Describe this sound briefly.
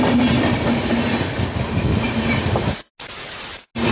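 Passenger train passing close by, its coaches rumbling and wheels clattering over the rails.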